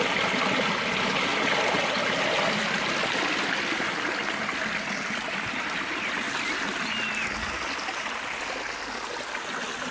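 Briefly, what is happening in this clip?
Running water.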